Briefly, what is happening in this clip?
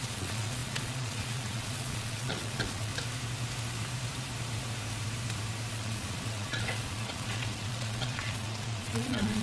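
Tempeh strips sizzling steadily as they fry in oil in a wok, with a spatula scraping and stirring against the pan a few times.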